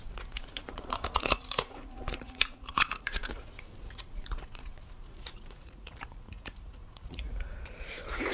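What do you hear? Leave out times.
Close-up eating sounds of lobster in spicy sauce: crunchy biting and chewing, with many sharp clicks of shell being bitten and cracked.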